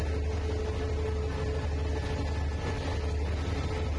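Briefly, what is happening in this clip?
CSR Qishuyan diesel-electric locomotive running steadily as it creeps up to a passenger coach to couple on: a loud, deep engine rumble with a steady hum above it.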